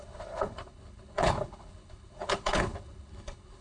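Plastic front trim of a refrigerator control panel being pried off: several sharp clicks and snaps as its clips let go, the loudest about one and a half seconds in.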